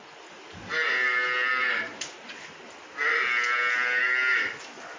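Water buffaloes calling in a shed: two long, steady calls, the first about a second long and the second about a second and a half.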